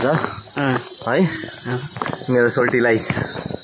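A steady, high-pitched drone of insects running without a break under men's voices talking.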